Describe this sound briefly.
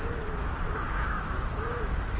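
Hooded crows cawing now and then over a steady hiss.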